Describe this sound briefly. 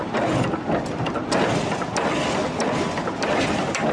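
Forging presses and dies at work on hot steel, a dense, unbroken clatter of overlapping metallic knocks and machine noise.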